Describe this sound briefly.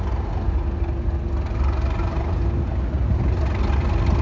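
Class 37 diesel locomotive.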